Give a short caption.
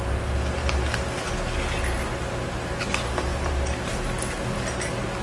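Needle and thread being pulled through a paper disc and a book page: scattered small clicks and paper rustles.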